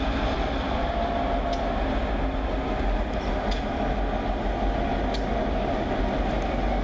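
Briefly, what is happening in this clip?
Norfolk Southern diesel freight locomotives (ex-Conrail units) passing close by with their train, a steady low engine rumble and hum with scattered metallic clicks from the cars and wheels.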